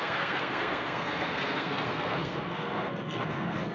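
Twin-turbofan jet engines of a nine-ship formation of MiG-29 fighters flying overhead, a loud, steady jet noise without letup.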